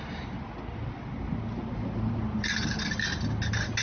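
A steady low hum of store background, then about two and a half seconds in a rattle of clinking metal lasting about a second and a half, as hanging stainless steel utensils on a wire rack are handled.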